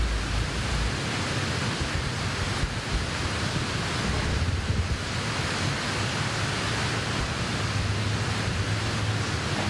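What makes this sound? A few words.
hiss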